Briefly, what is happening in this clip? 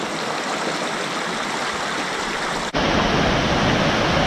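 Water of a rocky mountain creek and waterfall rushing, a steady even noise.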